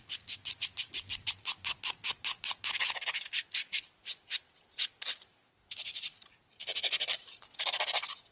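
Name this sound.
nail file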